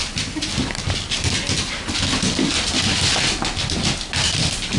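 A 7.5-week-old black Labrador puppy and a Jack Russell terrier at play, making dog sounds among scuffling and light knocks.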